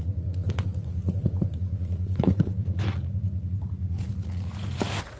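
Hands picking small oyster mushrooms off a stump among dry twigs: scattered faint crackles and one sharp snap about two and a half seconds in, over a steady low hum that stops near the end.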